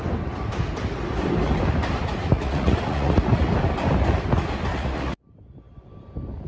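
New York City subway L train running along the tracks, loud, with its wheels clacking over the rail joints. The sound cuts off abruptly a little over five seconds in.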